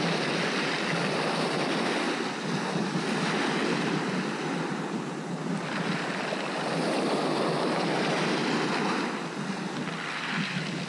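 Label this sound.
waves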